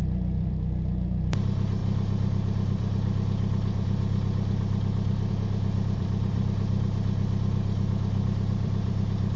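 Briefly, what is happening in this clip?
1994 Toyota Celica GT-Four ST205's turbocharged 2.0-litre four-cylinder idling steadily, freshly started from cold after a year of standing with a flat battery.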